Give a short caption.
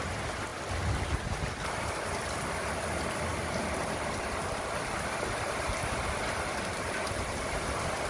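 Heavy rain pouring down in a steady rushing hiss, with gusts of wind buffeting the phone's microphone in low rumbles now and then.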